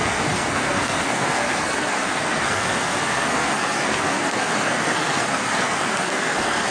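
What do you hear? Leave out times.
Floodwater rushing in a torrent down a narrow lane: a loud, steady rush of water.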